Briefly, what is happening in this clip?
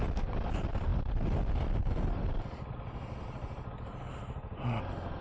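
KTM 690 Enduro R's single-cylinder engine running as the bike is ridden, under a heavy low rumble of wind and road noise.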